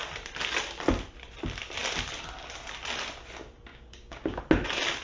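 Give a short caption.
Packaging of a camera box being opened by hand: crinkling and rustling, with a few sharp knocks.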